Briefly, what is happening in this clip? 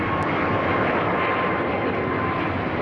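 Boeing 777-300's twin jet engines on final approach passing close by.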